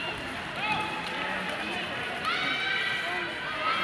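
Raised voices calling out across an ice hockey rink during play, with one long, high shout in the second half. Underneath is the rink's steady background noise.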